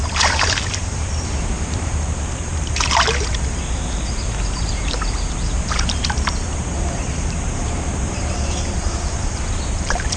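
Hooked bass splashing at the water's surface beside a kayak as it is reeled in: two clearer splashes about half a second and three seconds in, then smaller splashes, over a low steady rumble.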